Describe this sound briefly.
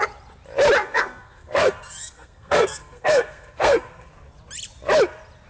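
Dog barking in short, loud barks.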